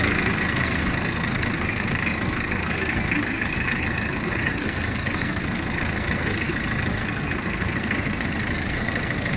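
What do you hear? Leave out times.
Nissan Vanette's LD20 2.0-litre naturally aspirated diesel engine idling steadily.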